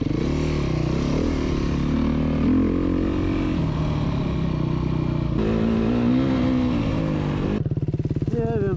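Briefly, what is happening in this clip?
Enduro dirt bike engine revving hard under load on a sandy hill climb, its pitch rising and falling over and over as the throttle is worked.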